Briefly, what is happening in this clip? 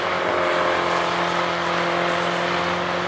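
Historic racing cars driving past one after another on a race circuit, their engines running hard and accelerating, with pitch climbing between gear changes.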